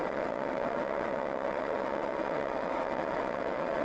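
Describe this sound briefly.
Diesel locomotive engines drone steadily as a Class 57 locomotive creeps slowly into the depot.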